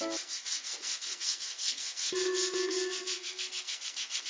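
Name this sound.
toothbrush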